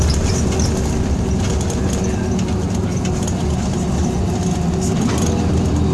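Scania K340 coach running steadily on the road, heard from inside the cabin: a constant low engine drone with road noise and a steady hum.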